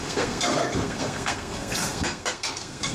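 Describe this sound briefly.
Busy restaurant kitchen during service: steel pots, pans and utensils clinking and knocking many times over a steady background hiss.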